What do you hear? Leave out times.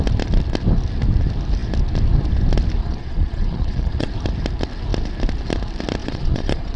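Wind rushing over the microphone of a rear-facing camera on a moving bicycle, with tyre rumble on asphalt and frequent irregular rattling clicks.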